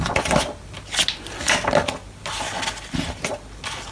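Glossy pages of a thick picture book being flipped through quickly by hand: an irregular run of short papery flicks and rustles.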